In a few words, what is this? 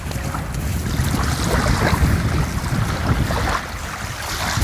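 wind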